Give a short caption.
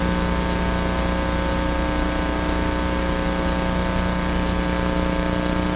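Steady electrical hum made of several unchanging tones, with hiss over it: the noise floor of a silent archival film transfer.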